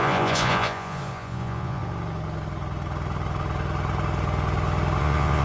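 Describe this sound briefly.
Mercedes-AMG C63's twin-turbo V8 heard at its exhaust tips.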